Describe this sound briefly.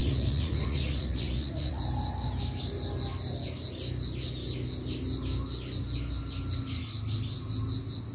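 Insects chirping in a steady chorus, typical of crickets.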